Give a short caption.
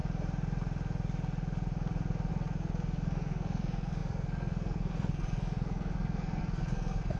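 Motorcycle engine running steadily at an even speed, a constant drone with no rises or drops.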